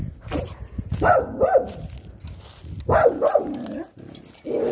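A single dog barking in about four short bouts, a second or more apart.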